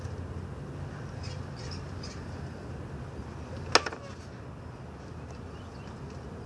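A raccoon's clawed paws land on the rim of a plastic water tub, giving one sharp click about three and a half seconds in, followed by a couple of softer ticks. A few faint high chirps come earlier over a low steady background.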